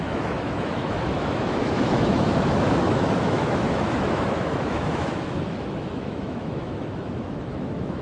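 Sea waves washing: a steady rushing noise that fades in, swells for a few seconds and then eases off.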